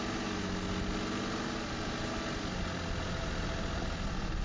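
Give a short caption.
The twin-turbo V6 of a 2022 Toyota Tundra TRD Pro, heard from a microphone under the hood with the stock air filter in normal drive mode.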